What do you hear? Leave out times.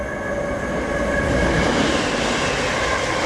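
Electric multiple-unit passenger train passing through a station at speed.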